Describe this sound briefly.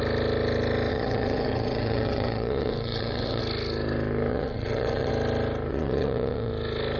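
Hawk G4 scroll saw running steadily, its reciprocating blade cutting a small piece of wood.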